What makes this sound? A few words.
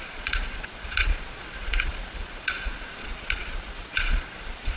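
footsteps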